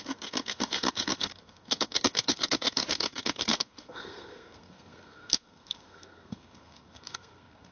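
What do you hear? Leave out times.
Hardwood arrow shaft being scraped down to size with a hand-held tool.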